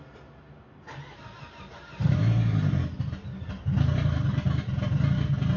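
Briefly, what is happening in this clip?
A 2000 Volvo V70 XC's five-cylinder engine running, its sound swelling and dropping back several times.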